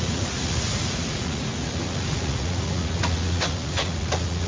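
Metal spatula chopping chicken on a street-cart flat-top griddle: a run of sharp metal clacks, about three a second, starting a little past halfway. Underneath is a steady hiss with a low hum.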